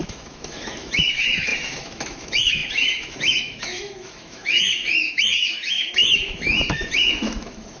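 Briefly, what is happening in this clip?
Cockatiels flapping their wings as several birds take off and land on the perch.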